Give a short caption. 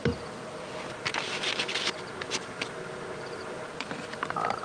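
Scattered light clinks, taps and clatters of stainless camp cookware and a plastic coffee press being handled, over a steady faint buzz.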